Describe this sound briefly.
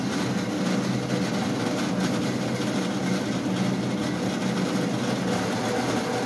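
A motor vehicle driving, heard from inside.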